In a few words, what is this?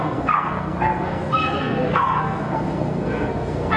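dog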